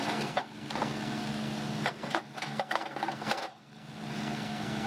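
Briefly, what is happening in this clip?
A diesel engine idles steadily.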